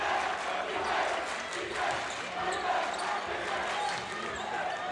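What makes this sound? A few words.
basketball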